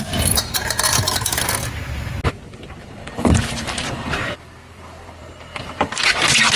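Car tyres rolling over and crushing objects on pavement: a run of plastic cracks and crunches, one loud pop just before three and a half seconds in as a drink carton bursts, and more crackling and crunching near the end.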